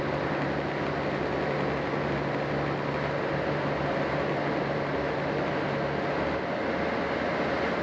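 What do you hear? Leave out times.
Sightseeing boat's engine running steadily while the boat is under way, a continuous low hum over a rushing noise.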